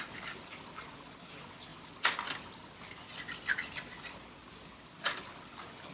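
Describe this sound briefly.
Scallops being shucked with a knife.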